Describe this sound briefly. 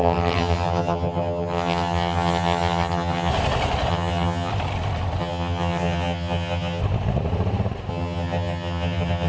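A 50 hp outboard motor driving a water-jet unit on an inflatable boat, running steadily with its revs rising in several quick surges and settling back. Rushing river water is heard under it.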